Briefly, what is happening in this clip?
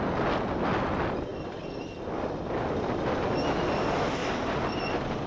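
A motorized tricycle travelling along a paved road.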